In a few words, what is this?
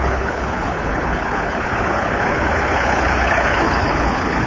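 car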